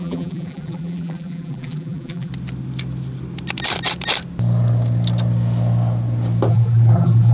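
Small metal clicks and rattles of wires and crimped spade terminals being pulled off and handled inside an air-conditioner condenser's control box, with a quick cluster of sharp clicks about three and a half seconds in. Underneath is a steady low hum that gets louder about four and a half seconds in.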